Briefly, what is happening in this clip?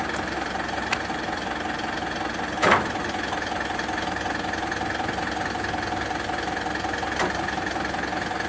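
Truck engine idling while it drives the hydraulics of a truck-mounted aerial work platform.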